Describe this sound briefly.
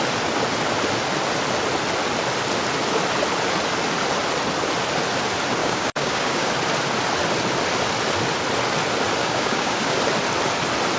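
Water pouring down fast underground.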